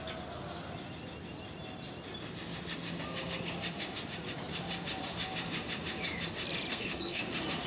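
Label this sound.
insect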